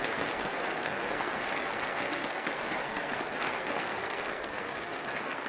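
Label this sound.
crowd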